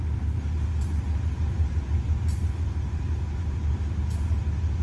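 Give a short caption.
GEA-class diesel-electric locomotive running with a steady low rumble as it slowly pulls the train away.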